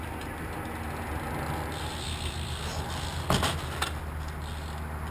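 Steady low rumble with a few short, sharp knocks from a BMX bike being picked up and ridden off across concrete: one about three and a half seconds in, a lighter one just after, and another near the end.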